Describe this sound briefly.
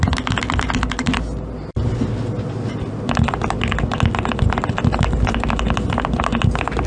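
Fast typing on a mechanical keyboard, with rapid clattering keystrokes.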